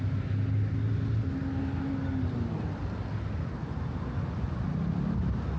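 Road traffic: engines of passing vehicles over a steady hiss, with one engine hum falling away in pitch about halfway through and another rising near the end.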